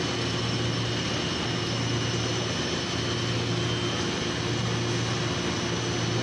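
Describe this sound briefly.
PVC foam board extrusion line running.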